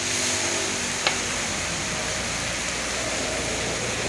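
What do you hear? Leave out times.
Vegetables sizzling in a wok over a gas burner, a steady frying hiss, with a couple of light clicks.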